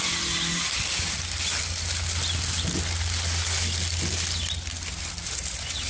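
Dry leaf litter rustling and crackling in scattered small ticks as a baby chipmunk scurries through it, over a steady low hum.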